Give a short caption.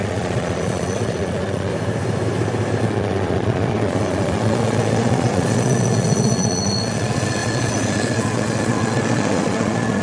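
A diesel-hauled grain train led by locomotive 1601 comes closer and passes, the engines working hard and growing steadily louder.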